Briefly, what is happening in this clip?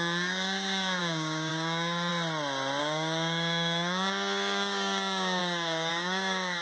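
Two-stroke chainsaw on a chainsaw mill running at high revs as it rips a log lengthwise into a slab.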